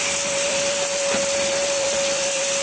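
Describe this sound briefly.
Drum-type canister vacuum cleaner running, a steady rushing noise with a steady whine, as its floor nozzle is pushed over a tiled floor and a rug.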